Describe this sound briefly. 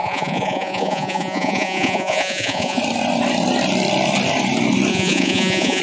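A motor vehicle's engine running close by, growing gradually louder as it approaches.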